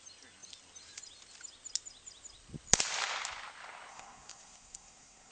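A single shot from a Smith & Wesson 1911 Pro Series 9mm pistol, firing a 105-grain cast semi-wadcutter handload, about three seconds in. It is a sharp crack followed by an echo that trails off over a second or so.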